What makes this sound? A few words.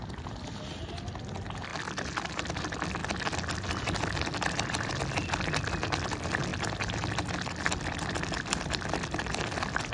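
rooster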